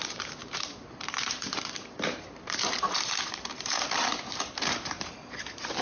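Trading-card pack wrapper crinkling in several short, irregular bursts as it is torn open by hand.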